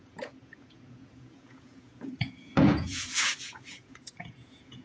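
A person taking a sip of beer from a glass: a short slurp about two and a half seconds in, then small mouth and lip clicks, over a faint steady hum.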